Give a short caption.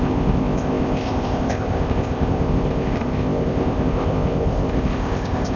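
Odakyu 30000 series EXE Romancecar motor car (DeHa 30502, Toshiba IGBT-VVVF) running at steady speed, heard from inside the car: an even rumble of wheels on rail with a steady hum underneath.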